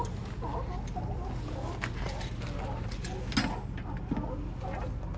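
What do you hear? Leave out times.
Steady low background hum with faint wavering calls above it and a few sharp knocks.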